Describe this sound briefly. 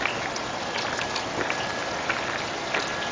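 Rain falling steadily, with scattered sharp ticks of single drops landing close by.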